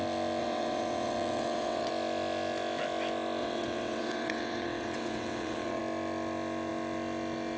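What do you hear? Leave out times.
Small electric air pump running with a steady hum as it pressurizes a tennis-ball re-pressurizing canister toward 30 psi.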